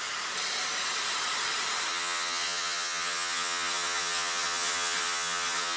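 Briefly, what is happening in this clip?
Skil electric drill running steadily as it bores a hole into a wall.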